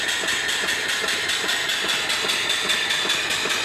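Small steam engine running steadily under steam, belt-driving a car alternator: a fast, even beat with a constant hiss of escaping steam over it. It is running smoothly.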